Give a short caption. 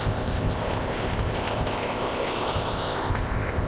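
Surf washing against the rocks of a jetty, a steady rush of waves, with wind buffeting the microphone.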